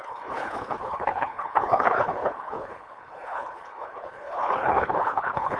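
Riding noise picked up by a bike-mounted action camera: an uneven, muffled clatter and rumble from the moving bike. It swells about two seconds in and again near the end.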